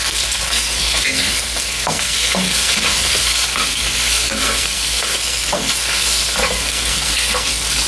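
Chicken gizzards and hearts sizzling in hot oil in a nonstick wok, stirred with a wooden spatula that scrapes and taps against the pan now and then.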